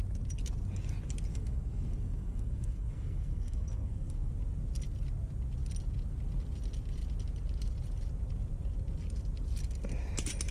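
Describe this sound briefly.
Light clicks and rustles of wiring and small plastic crimp connectors being handled, over a steady low rumble.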